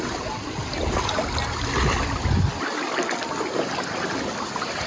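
Water lapping and splashing. A low rumble sits under it for the first half and stops about three seconds in.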